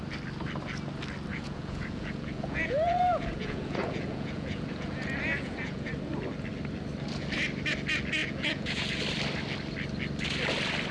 Soundscapes > Nature
054 DMBPARK DUCKS WATER WING-FLAP
Sounds recorded between Jardim Botânico and Convento de São Francisco (Coimbra, Portugal, 2018). Recorded with Zoom H4n mk1, using either built-in mics, Røde shotgun (I forgot which model...) and different hydrophones built by Henrique Fernandes from Sonoscopia.
park, water, ducks, wing-flap